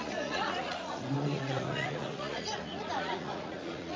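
Audience chatter in a hall: many voices talking at once, none to the fore, with a low steady hum lasting about a second and a half near the middle.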